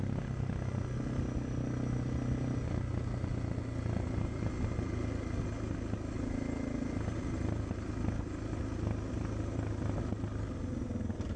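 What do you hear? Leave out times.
Suzuki DR650's single-cylinder four-stroke engine running through a Dominator aftermarket exhaust, heard from the rider's position.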